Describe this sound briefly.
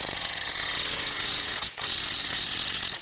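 Milwaukee Fuel cordless power tool spinning out the water pump bolts.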